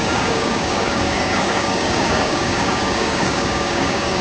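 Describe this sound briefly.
Semi-automatic carton folder-gluer running: a steady mechanical whir of motors, rollers and conveyor belts with a faint steady hum, and a few light clicks.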